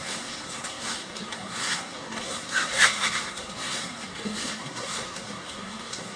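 Trowel scraping over wet styrofoam-and-cement mortar (styrocrete) as it is smeared and smoothed, a series of short gritty strokes, loudest about two and a half seconds in.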